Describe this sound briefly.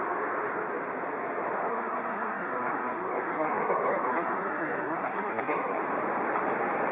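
Steam locomotive passing close by at low speed, a steady loud noise of steam and running gear.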